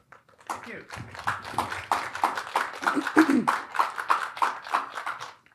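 Audience applauding, starting about a second in and dying away just before the end, with a voice briefly heard among the clapping.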